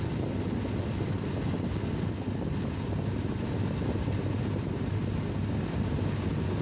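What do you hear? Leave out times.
Car air conditioning running, the dash vent blowing a steady rush of air with a low hum underneath. The system is cooling: the vent air falls from the mid-40s to the mid-30s °F.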